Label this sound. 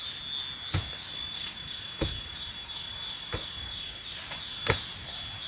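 digging tool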